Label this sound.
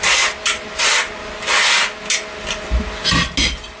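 trowel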